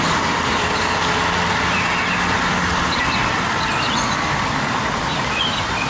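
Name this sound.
road traffic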